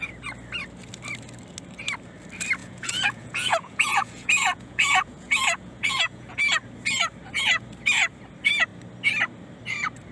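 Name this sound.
chicken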